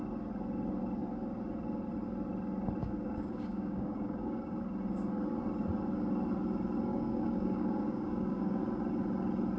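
Steady mechanical hum: a low pitched drone that holds level.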